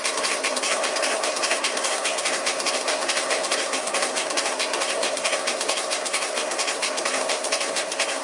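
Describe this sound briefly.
Converted 3.5 hp Briggs & Stratton lawnmower engine running on compressed air.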